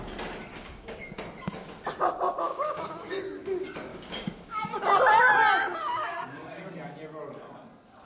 Szreniawa, National Museum of Farming, horse stall - feeding a horse
feeding a horse at its stall. a few snaps of its jaw and chewing are audible. kids excited about the presence of the animal as well as its behavior. as i was holding the recorder right in front of the horse muzzle they though i was interviewing the animal.